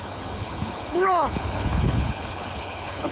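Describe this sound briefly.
A person's voice rising and falling in pitch, in short bursts without clear words, over a low rumble.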